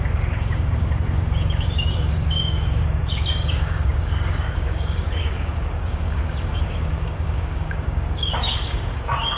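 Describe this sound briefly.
Small birds chirping and singing in short, scattered phrases over a steady low rumble.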